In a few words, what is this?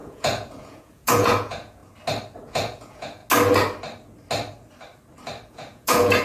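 limit adjuster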